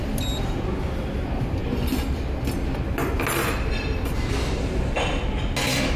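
A few clinks of tableware and a sharp knock about three and a half seconds in, over a steady low rumble of background noise.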